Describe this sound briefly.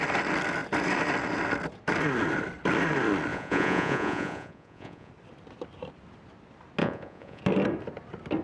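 Electric mixer grinder crushing Oreo biscuits to powder in its stainless steel jar: a few short pulses.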